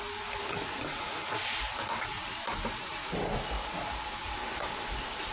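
Sheets of paper being handled and turned: a few faint scattered clicks and taps, with a short rustle about three and a half seconds in, over a faint steady hum.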